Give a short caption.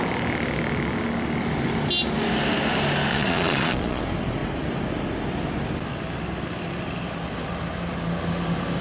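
Road traffic: cars and vans passing with engines running and tyre noise.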